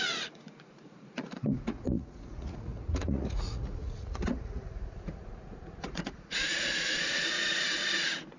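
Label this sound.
power drill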